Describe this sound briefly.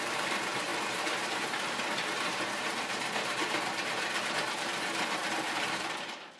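Electric ice shaver running, its powerful motor and blade shaving ice from the hopper out of the chute.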